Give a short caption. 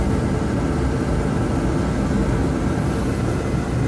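Steady low rumble of a Boeing 777's engines at takeoff thrust and its wheels rolling down the runway, as reproduced in a flight simulator's cockpit during the takeoff roll.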